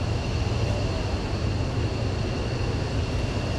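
CASA C-295M's twin Pratt & Whitney PW127G turboprops running steadily: a low propeller drone with a steady high turbine whine over it.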